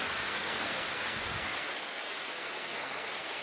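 Heavy rain pouring down in a thunderstorm downpour: a dense, steady hiss.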